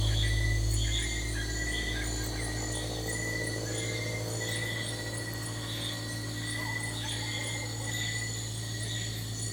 Iruhin East, Tagaytay, Cavite, Filippinerna - Tagaytay Iruhin East Valley #1
Sounds captured just before midnight by the valley along Calamba Road between Tagaytay Picnic Grove and People´s Park in the Sky. Birds, insects, lizards along with occasionally some tricycles, motorbikes and dogs barking. WLD 2016
Tagaytay, Cavite, Philippines, July 2016